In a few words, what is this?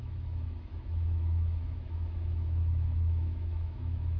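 rumble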